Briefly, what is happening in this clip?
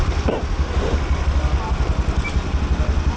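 Motorcycle engine running at low road speed, heard from the rider's seat as a steady low throb.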